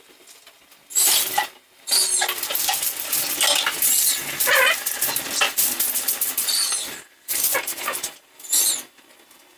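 Dishes and utensils clinking and clattering at a kitchen sink in irregular bursts, heard through a security camera's microphone that cuts the sound in and out abruptly.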